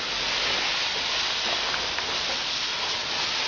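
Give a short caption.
Cutting torch slicing through steel: a steady hiss with a few faint crackles as sparks shower off the cut.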